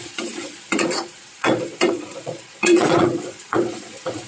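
Metal spatula scraping and clinking against a metal kadhai as vegetables and masala are stir-fried in oil, in about five irregular strokes.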